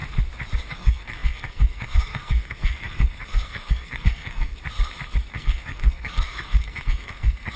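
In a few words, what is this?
footsteps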